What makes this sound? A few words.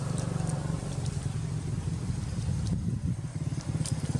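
vehicle engine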